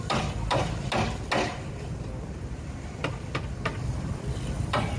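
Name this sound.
hammer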